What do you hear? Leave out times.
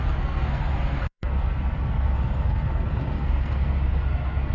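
Tractor-trailer diesel engines and highway traffic running, a steady low rumble under a haze of tyre noise.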